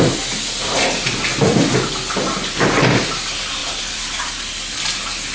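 Cold tap water running from a kitchen faucet into a stainless steel bowl while raw chicken pieces are rinsed and turned by hand. A few brief louder moments come about one and a half and two and a half seconds in.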